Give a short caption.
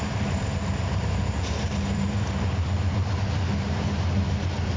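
Diesel freight locomotive running with a steady low drone as a freight train rolls by, growing gradually louder.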